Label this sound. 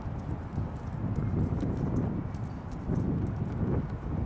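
wind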